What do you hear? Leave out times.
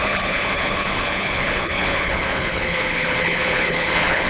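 Model airplane's motor and propeller whining steadily, heard from a camera on board the plane, over a rush of wind noise.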